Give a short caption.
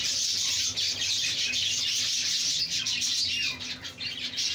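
Dense, continuous chirping chatter of a crowded aviary flock of cockatiels and budgerigars, many birds calling at once.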